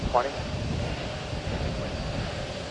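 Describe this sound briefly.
Steady background hiss and hum on the countdown broadcast audio.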